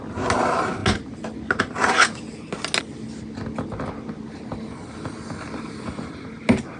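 Craft knife scoring plasticard sheet along a steel ruler on a cutting mat: a couple of short scratchy strokes in the first few seconds, with sharp taps about a second in and again near the end.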